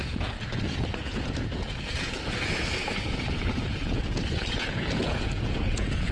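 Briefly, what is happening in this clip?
Wind noise buffeting the camera microphone while a mountain bike is ridden along a wooded trail, with short knocks and rattles from the bike going over bumps.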